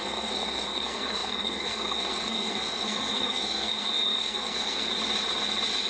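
Warco metal lathe taking a finishing cut on a cast iron part: steady machining noise with a high, steady whine from the cutting tool that sets in as the cut starts.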